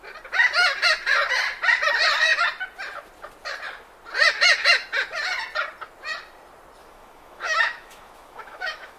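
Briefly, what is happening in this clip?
Thick-billed parrots giving repeated alarm and contact calls, some singly and some in quick runs, over background wind noise.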